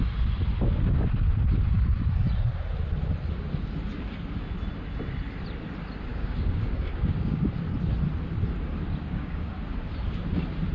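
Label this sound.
wind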